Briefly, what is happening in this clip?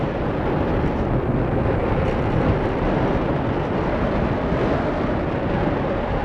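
Steady rush of air over a keychain camera's small microphone on an ASW 15 glider in flight, with a faint steady hum under it.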